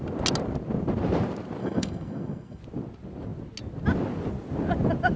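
Wind buffeting the microphone, with scuffling and a few knocks. Near the end comes a quick run of short, high-pitched vocal sounds, about five a second.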